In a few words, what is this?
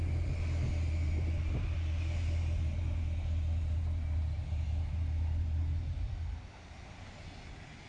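car engine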